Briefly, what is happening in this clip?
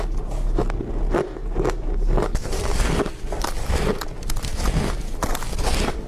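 Biting into and chewing a clump of powdery shaved ice.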